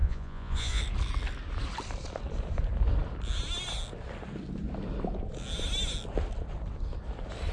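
Wind rumbling on the microphone, with short high squeaky rasps coming every couple of seconds.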